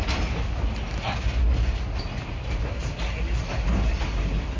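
B&O caboose rolling on the rails, heard from inside the cupola: a steady low rumble with a few scattered knocks.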